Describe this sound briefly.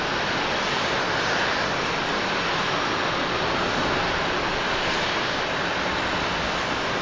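Jet airliner engines of an Airbus A320-200 on a wet runway.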